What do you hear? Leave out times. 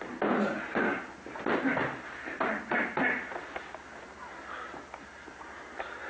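Boxing-glove punches landing in quick flurries during sparring.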